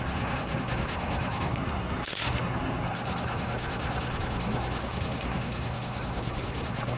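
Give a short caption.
HB graphite pencil scratching quick, even hatching strokes on sketchbook paper, drawn as a row of light-pressure marks.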